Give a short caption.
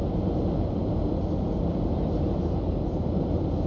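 Steady low cabin drone inside a Boeing 737 airliner, the engines and airflow heard as an even rumble that holds constant throughout.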